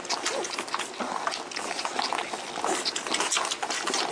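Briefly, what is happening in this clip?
A litter of Shar-Pei puppies nursing from their mother: a dense, continuous run of wet suckling and smacking clicks.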